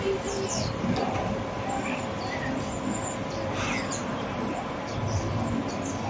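City-centre street ambience: a steady background din with short, high bird chirps every second or so.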